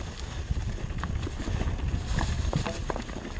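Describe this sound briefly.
Mountain bike rolling down a rough dirt trail: a steady low rumble of wind and frame vibration on the microphone, with frequent sharp knocks and rattles as the tyres hit roots and stones.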